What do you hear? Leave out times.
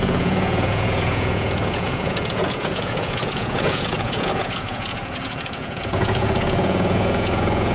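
Small gas golf-cart engine running as the cart drives along a sandy dirt track, with scattered rattles.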